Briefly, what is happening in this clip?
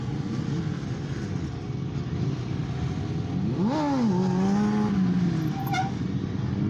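Stunt motorcycles' engines running.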